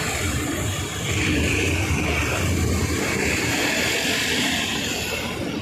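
Street traffic: the rushing noise of a passing motor vehicle swells about one and a half seconds in and eases off toward the end.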